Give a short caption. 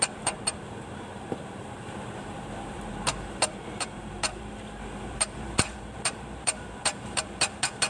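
Sharp metallic taps of a small hammer driving a pin into the coupling sleeve on a tractor's propeller shaft. Four taps come first.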